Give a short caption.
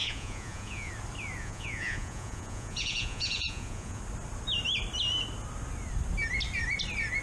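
A single songbird singing from inside dense bamboo.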